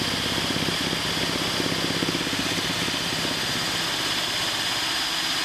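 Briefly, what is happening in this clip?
Electric drill in drive mode running at a steady high speed, spinning a DIY ceiling-fan-motor alternator: a constant high motor whine over a steady whir.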